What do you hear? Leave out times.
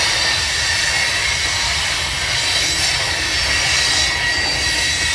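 Freight train of boxcars and covered hoppers rolling past: a steady rumble of wheels on rail, with high-pitched wheel squeal ringing over it.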